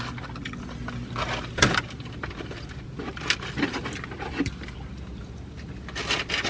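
Paper takeout bag rustling and crinkling as a hand digs through it, with scattered scrapes and clicks; the sharpest click comes about one and a half seconds in.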